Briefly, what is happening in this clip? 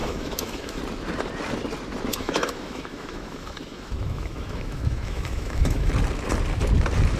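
Bicycle riding noise: tyres rolling over the path with rattling clicks from the bike.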